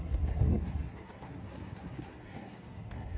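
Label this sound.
horse hooves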